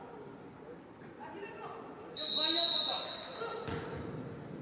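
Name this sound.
referee whistle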